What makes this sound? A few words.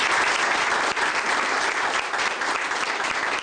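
applause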